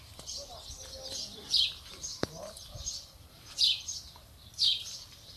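A bird calling: short high chirps that slide down in pitch, four in all, about one to two seconds apart. A single sharp click falls between the first and second chirps.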